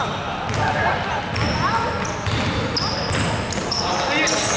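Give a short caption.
Basketball game on a hardwood court in a large echoing sports hall.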